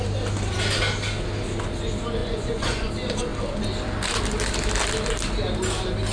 cologne, alteburger strasse, kiosk
radioatmo, bestellung und service in kölner südstadtkiosk, morgens
- soundmap köln/ nrw
project: social ambiences/ listen to the people - in & outdoor nearfield recordings